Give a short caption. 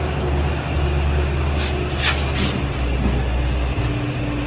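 Heavy truck idling, a steady low hum, with four short hisses of air.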